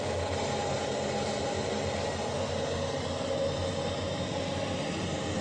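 Gas burner of a small crucible melting furnace burning at a steady, loud rush of flame.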